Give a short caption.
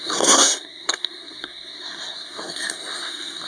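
Handling noise from pistols and the camera.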